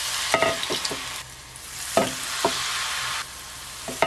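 Battered mugwort sprigs sizzling in hot frying oil. The hiss swells each time another piece is lowered in, three times in all, with several sharp clicks of the metal tongs.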